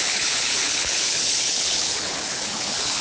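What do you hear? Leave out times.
Shallow mountain stream running over rocks.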